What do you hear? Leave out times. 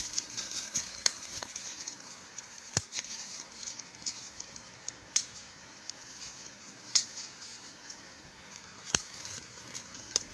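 Bubble wrap being pressed and handled.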